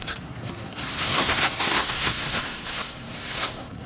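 Rustling with many light clicks from about a second in until near the end, from hands working at a pair of roller skates to fasten them.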